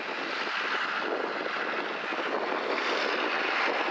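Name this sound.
tractor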